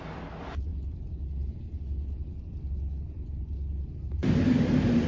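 Low, steady rumble heard inside a car's cabin. It comes after a brief stretch of outdoor hiss at the start, and about four seconds in it gives way to louder outdoor noise with a steady low hum.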